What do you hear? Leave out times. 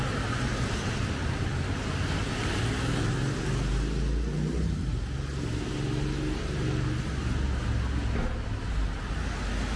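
Steady city street traffic on wet roads, a continuous low rumble of passing cars.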